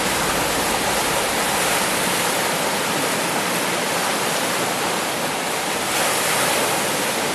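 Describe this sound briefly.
Steady rushing noise.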